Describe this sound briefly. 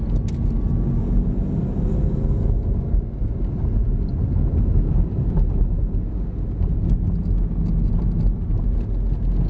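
Lamborghini Gallardo's V10 engine running at part throttle under a heavy low rumble of tyre and wind noise, heard from inside the cabin.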